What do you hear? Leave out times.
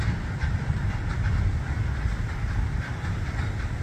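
Freight train's covered hopper cars rolling away over the rails: a steady low rumble with wheels clicking over the rail joints, easing slowly as the train moves off.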